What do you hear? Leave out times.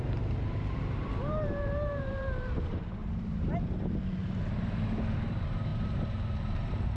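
Golf cart driving along: a steady low rumble of the cart and wind buffeting the microphone.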